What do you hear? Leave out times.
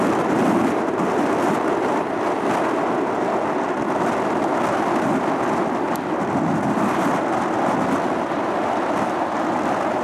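Boeing 747 freighter's four jet engines running at taxi power: a steady, loud rumbling hiss with a faint high whine over it.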